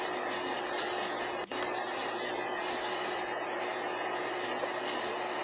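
Steady hiss with a constant low hum, broken by a brief dropout and click a little under one and a half seconds in.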